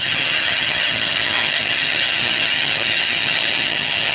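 Handheld spirit box (a radio sweeping through frequencies) giving out a steady hiss of radio static.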